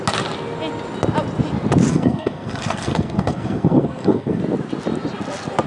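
Sharp slaps of hands striking a volleyball during a beach volleyball rally: one crisp hit about a third of a second in, two more a little after a second in, and another near the end. Indistinct voices fill the gaps between the hits.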